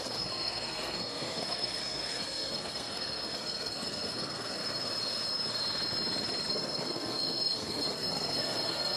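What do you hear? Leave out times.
Erickson S-64 Air-Crane heavy-lift helicopter running close by: a steady, piercing high-pitched turbine whine over the rush of the main rotor.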